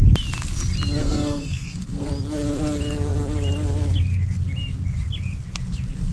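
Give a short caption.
A bee buzzing as it flies among small flowers.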